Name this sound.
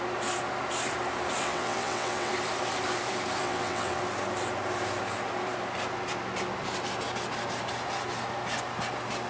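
hand sanding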